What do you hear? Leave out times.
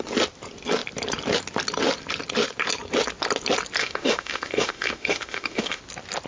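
Close-miked biting and chewing of crispy-coated fried chicken (BBQ Golden Olive).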